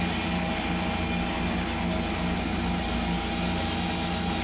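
A pair of WindyNation electric linear actuators running steadily with a motor hum as they lower a ceiling-mounted projection screen frame; the motors stop just before the end.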